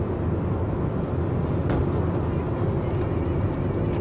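Steady road and engine noise heard from inside a moving car, broken about two seconds in by one sharp, loud bang: a tyre bursting on the truck ahead, which throws up dust and debris.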